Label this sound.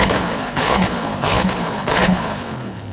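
pickup truck engine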